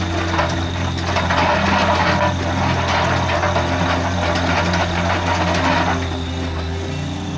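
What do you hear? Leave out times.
Excavator's diesel engine running with a steady low drone while its tined skeleton bucket is shaken to sift out soil, the bucket and its linkage rattling rapidly.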